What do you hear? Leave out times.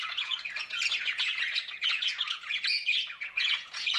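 Pet budgerigars chattering and warbling without pause, a dense run of quick chirps, clicks and squawks.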